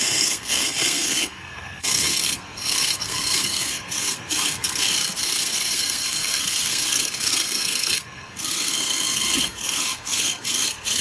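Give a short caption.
Hand-held turning chisel cutting into a spinning wooden blank on a wood lathe: a steady scraping noise, broken again and again by brief pauses as the tool lifts off the wood.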